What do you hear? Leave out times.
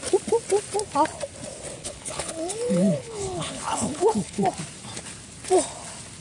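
Wordless human vocalizing: held, wavering hummed tones and short sliding vocal glides, with scattered light clicks.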